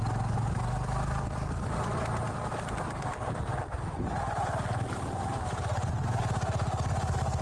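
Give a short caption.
Motorcycle engine running steadily as the bike is ridden slowly over a rough dirt track.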